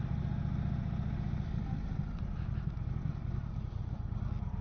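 Indian Chief Vintage's V-twin engine running steadily, a low pulsing note that holds level without revving.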